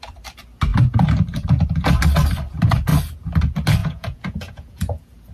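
Dense clicks, taps and rattles of a plastic L-series ceiling speaker strobe being handled and fitted up against its ceiling mounting bracket, starting about half a second in and thinning out near the end.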